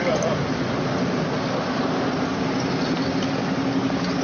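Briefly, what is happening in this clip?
Busy city street ambience.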